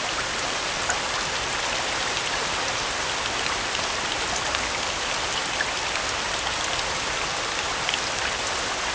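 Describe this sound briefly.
Steady falling rain: an even hiss of rainfall with scattered small drop ticks, from a rain soundscape.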